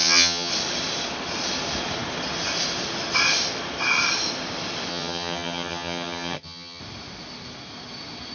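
Intermodal freight train of pocket wagons carrying lorry trailers rolling past, with a dense rumble and clatter of wheels on rail and two short high wheel squeals around the middle. The train noise cuts off abruptly about two-thirds through, leaving a quieter steady background noise.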